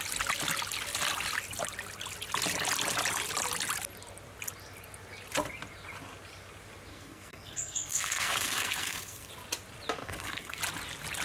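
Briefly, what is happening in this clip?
Hands squelching and sloshing raw chicken intestines in a plastic basin of salted water as they are washed clean, the water trickling and splashing in several bursts with short pauses between.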